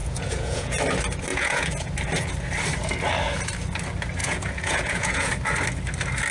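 Light clicks, scrapes and rattles of hands working a spreader wiring harness and its plugs under a truck frame, loudest about one and a half seconds in, over a steady low hum.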